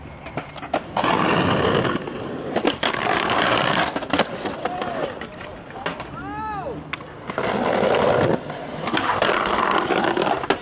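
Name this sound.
skateboard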